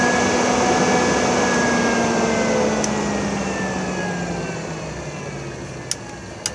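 Omnivent roof vent fan running, its motor hum and blade tone rising in pitch, holding, then winding down and fading over a few seconds as its speed setting is changed. Three sharp clicks come near the end as the control buttons are pressed.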